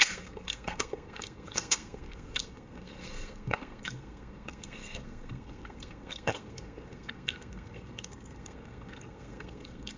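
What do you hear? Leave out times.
Close-miked eating sounds: a person chewing and biting food, with irregular sharp clicks and crunches scattered throughout and a few longer crunching stretches.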